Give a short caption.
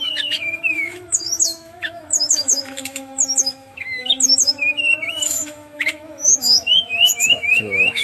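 Brown-chested jungle flycatcher singing: quick runs of high chirps and short slurred whistles, with brief pauses, and a few sharp clicks among them.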